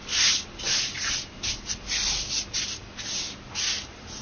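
Hands sweeping and rubbing cinnamon sugar across plastic cling film: a quick series of soft, faint rustling swishes, about two a second.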